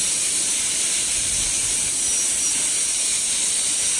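High-speed air-turbine dental handpiece running with water spray, its bur cutting the incisal edge of a model central incisor during a porcelain jacket crown preparation: a steady high-pitched whine with hiss.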